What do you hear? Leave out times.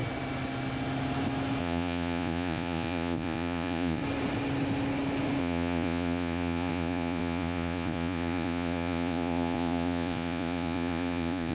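Honda CB400 Super Four's inline-four engine running at a steady speed while the bike cruises, its engine note holding a constant pitch over a steady rush of wind and road noise.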